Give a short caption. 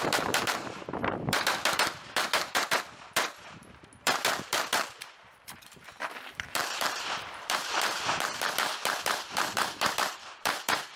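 Rapid strings of pistol shots from a CZ Shadow 2 competition pistol, fired in fast pairs and runs.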